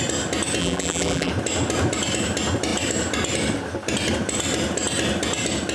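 1989 Harley-Davidson's air-cooled Evolution V-twin running at idle, warmed up, with a loud, fast, knocking beat.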